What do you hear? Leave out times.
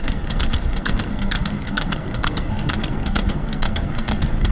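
Hooves of a trotting water buffalo bull (jhota) clicking on an asphalt road as it pulls a cart.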